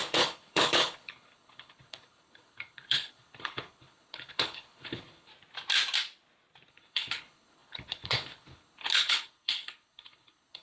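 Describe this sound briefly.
Irregular clicks, clacks and knocks of an airsoft M4 rifle being handled and taken apart on a tabletop, with parts clicking against each other and the receiver knocking on the table. There are several louder clunks among the lighter clicks.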